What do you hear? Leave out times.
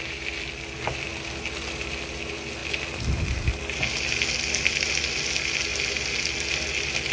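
Food frying in a pan.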